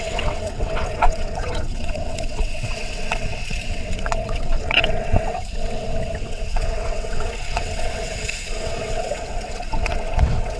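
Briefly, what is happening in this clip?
Muffled underwater water noise picked up by a submerged camera.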